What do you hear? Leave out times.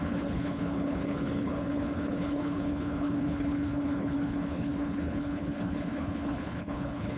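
John Deere combine harvester running, a loud, steady machine hum.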